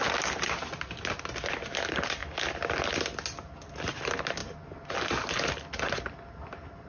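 Crinkling of a plastic frozen meal-kit pouch as hands pick it up and turn it over, in a string of irregular rustling bursts, with a short last one near the end.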